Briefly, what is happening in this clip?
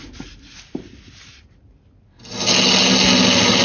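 Wood lathe turning a bamboo, epoxy resin and coloured-pencil blank: a tool cuts in several passes with short pauses between them.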